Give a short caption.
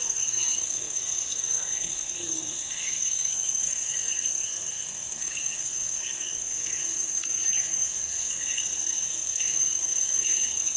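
Steady high-pitched hiss while the vivarium's misting system sprays.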